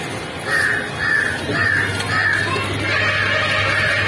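A crow cawing: a run of short caws about two a second starting about half a second in, then a longer drawn-out call, over a steady low hum.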